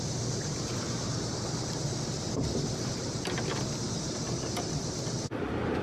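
Steady outdoor background on a fishing boat: a low hum under a high hiss, with a knock about two and a half seconds in and a sharp click a second later. Near the end the background changes suddenly to a broader, lower rushing sound.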